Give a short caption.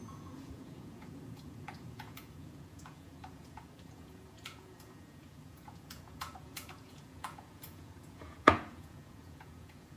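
Kitchen utensils and glass mixing bowls clinking and knocking: a silicone spatula stirring and tapping in a glass bowl.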